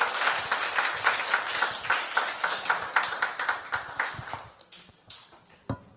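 Audience applauding at the close of a lecture, many hands clapping quickly, fading out about four seconds in. A single knock follows a little later.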